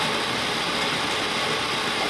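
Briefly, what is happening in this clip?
Kenwood stand mixer running steadily, its beater creaming margarine and caster sugar in the bowl.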